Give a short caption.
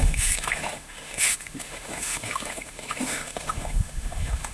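A stick stirring a thick pesticide slurry in a plastic tub.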